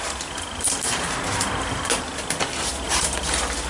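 Cardboard box and packaging being handled: faint rustling with a few light knocks and taps, the sharpest about a second in and again about two seconds in.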